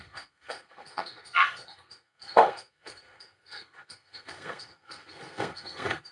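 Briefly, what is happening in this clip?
Rustling and scratching of yarn and a crochet hook being worked in the hands close to the microphone.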